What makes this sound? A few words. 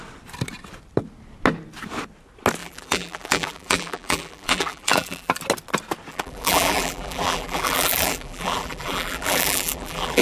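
hatchet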